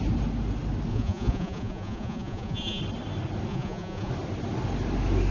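Street traffic rumble as a sixth-generation Hong Kong double-decker tram approaches and passes close by, growing a little louder as it goes past. A brief high-pitched beep sounds about two and a half seconds in.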